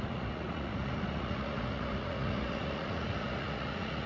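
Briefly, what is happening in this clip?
Caterpillar diesel of a 2012 inland motor tanker passing close by.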